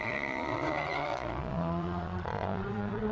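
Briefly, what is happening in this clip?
A BMW S1000RR superbike and an Audi TT launching off a drag-strip start line.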